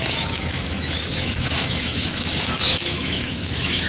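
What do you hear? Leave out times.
Rustling and irregular soft crackles as green onion stems and dry leaves are handled and pulled up by hand from wet soil.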